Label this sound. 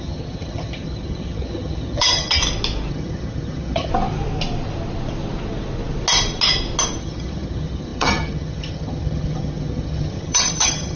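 spoon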